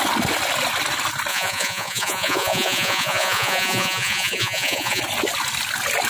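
Water pouring steadily from an opening in a mud bank into a woven basket heaped with small puti fish (pool barbs), splashing down over the catch.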